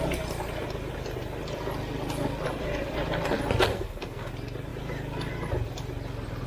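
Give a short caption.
Engine of an all-wheel-drive off-road motorcycle running while riding, its note rising and falling with the throttle, with a few short knocks from the rough track.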